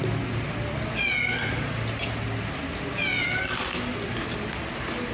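A cat meowing twice, a couple of seconds apart, each meow a short pitched call, with a few sharp clicks in between.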